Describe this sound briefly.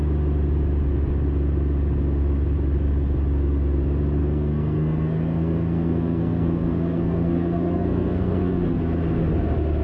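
Can-Am Ryker 900's three-cylinder engine running steadily under way, its pitch shifting with throttle.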